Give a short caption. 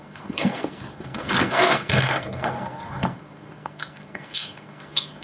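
A computer motherboard being handled on a desk and turned over.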